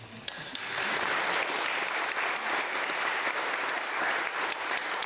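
Audience applauding: many hands clapping, building about half a second in and then holding steady.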